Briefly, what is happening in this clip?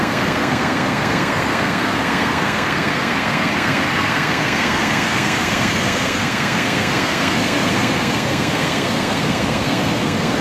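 Ocean surf, a steady rush of noise without any distinct wave crashes.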